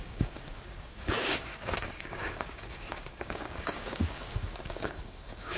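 A man crying, sniffing in hard twice, about one and a half seconds in and again near the end, with faint rustling and small clicks between.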